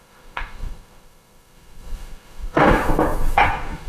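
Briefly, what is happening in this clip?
A pair of dice thrown down a craps table.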